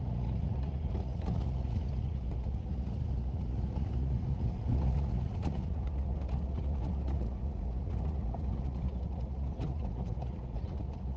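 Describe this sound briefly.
Adventure motorcycle engine running under way on a dirt road, heard from the camera on the bike, a dense steady rumble.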